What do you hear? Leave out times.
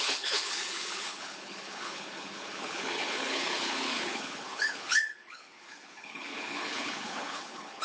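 Young puppies, about 25 days old, giving short high-pitched squeals in clusters.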